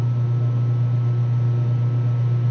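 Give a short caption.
Metal lathe running with a steady low motor hum while the tool cuts an undercut behind the threads of a 1/4-20 stud.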